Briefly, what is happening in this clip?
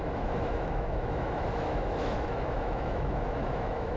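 Electric train running at speed through a tunnel, heard from inside the rear cab.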